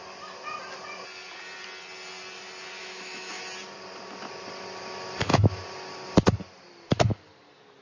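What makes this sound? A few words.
power tool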